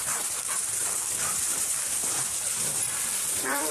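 A pack of excited dogs whining and yelping, with a louder drawn-out whine near the end, over a steady background hiss.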